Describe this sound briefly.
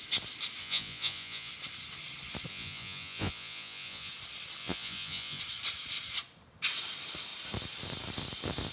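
Compressed-air blow gun hissing as it blows dust out of a Honda Activa scooter's pleated paper air filter, uneven with louder surges as the nozzle works over the pleats.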